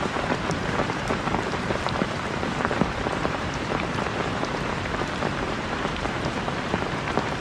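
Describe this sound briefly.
Steady heavy rain falling, with a dense scatter of individual drop hits.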